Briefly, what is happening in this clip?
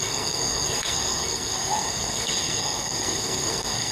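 Steady, high-pitched drone of a chorus of forest insects, holding two even tones. A few sharp clicks stand out over it.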